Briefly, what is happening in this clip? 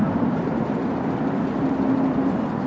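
Steady traffic and engine noise.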